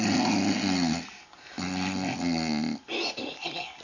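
A person's voice making snoring sounds for a sleeping character: three long, drawn-out voiced snores, the last one shorter and choppier.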